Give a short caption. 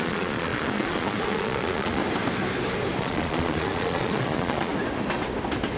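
Freight train of tank cars and boxcars rolling past close by: a steady, loud rolling rumble of wheels on rail.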